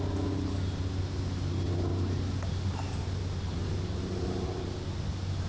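Steady low hum with an even hiss, the background of a large indoor hall, with faint distant voices now and then and a single sharp click about two and a half seconds in.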